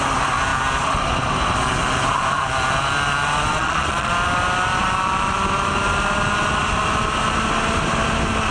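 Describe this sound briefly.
Racing kart's two-stroke engine at full race pace, heard from on board over a steady rush of wind.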